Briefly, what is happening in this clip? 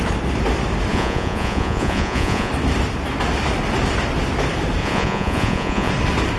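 An R188 7 train rolling along the elevated steel structure: a steady loud rumble with fast clickety-clack of wheels over the rails.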